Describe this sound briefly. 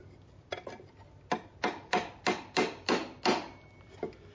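Small hammer tapping a thin nail into the wooden frame rail of an Orff metallophone to pin its rubber bar tubing.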